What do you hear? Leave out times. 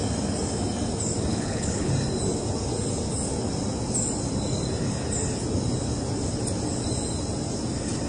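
Outdoor ambience: a steady, high-pitched insect chorus of crickets.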